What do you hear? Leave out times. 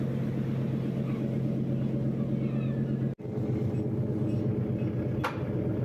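Fishing trawler's engine and deck machinery running with a loud, steady drone during the haul of a trawl full of capelin.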